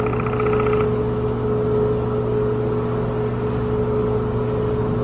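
Steady electrical hum with a clear held tone and a low drone underneath. A faint, fast pulsing buzz over it stops about half a second in.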